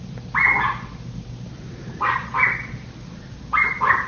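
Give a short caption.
Dog barking in short bursts: a single bark.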